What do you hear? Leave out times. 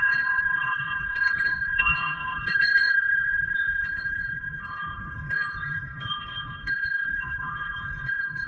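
Metal tubular wind chime ringing. Irregular strikes come in loose clusters, several notes sounding together and slowly fading between them. A faint steady low hum lies underneath.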